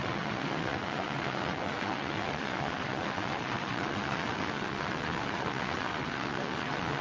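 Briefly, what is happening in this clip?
Heavy rain mixed with hailstones pouring down, a dense, even rushing noise that holds steady throughout.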